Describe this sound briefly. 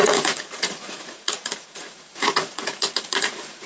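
Irregular small clicks, taps and scrapes of hands wiring an electrical switch board: a wire being handled and terminal screws on plastic switches being turned with a small screwdriver.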